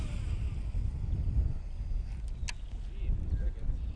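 Wind rumbling on the microphone while a Shimano Scorpion baitcasting reel is cast, its spool giving a faint falling whine in the first second. A single sharp click comes about two and a half seconds in.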